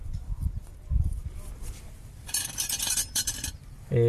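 Light metal clinking: a quick run of small sharp clinks lasting about a second, starting past the middle.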